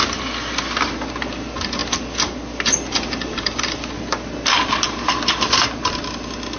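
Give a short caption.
Pioneer CT-M55R cassette changer mechanism shuttling a cassette into the playback deck: a run of irregular mechanical clicks and clacks, some in quick clusters, over a faint steady motor hum.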